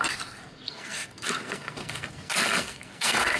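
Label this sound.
knocking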